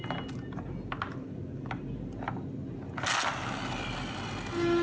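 Hard plastic toy bus being handled among other plastic toys: a few light clicks and taps, then one louder clatter about three seconds in.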